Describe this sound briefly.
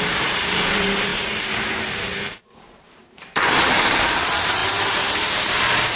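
Electric angle grinder with a sanding disc running against the edge of a black granite countertop, a steady whining grind.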